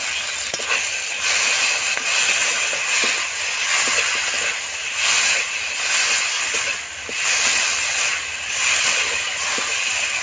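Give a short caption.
Shrimp and onions frying in mustard oil in a karahi, with a wet paste of ground pointed-gourd seeds just added, sizzling steadily as a spatula stirs and scrapes the pan. The sizzle swells louder several times as the mixture is turned.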